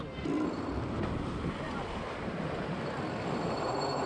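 Wind buffeting the microphone over the rush of waves along the hull of a sailboat under way, with one sharp knock about half a second in.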